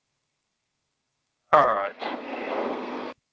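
A brief, unintelligible radio transmission over the aircraft's audio feed, about a second and a half long: a short voice-like pitched sound, then a steady radio hiss that cuts off abruptly when the transmission ends.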